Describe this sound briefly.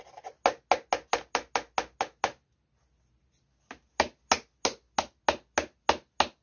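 A brief rubbing or scratching.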